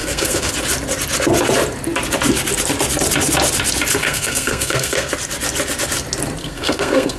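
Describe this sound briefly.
Toothbrush bristles scrubbing a plastic dishwasher filter in quick back-and-forth strokes under a running tap.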